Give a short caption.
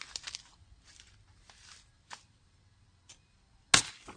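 Footsteps and brushing through dry grass and fallen leaves: irregular rustling and crunching.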